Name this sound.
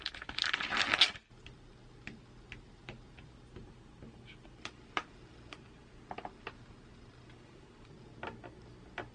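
spoon stirring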